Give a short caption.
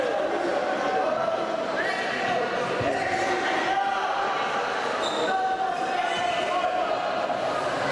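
Several voices shouting almost without pause, echoing in a large hall, with a few short thuds among them.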